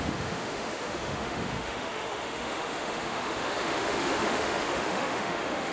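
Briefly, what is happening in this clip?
Lake Michigan waves washing onto a sandy shore, with wind buffeting the microphone in a steady low rumble; the surf swells louder a couple of times.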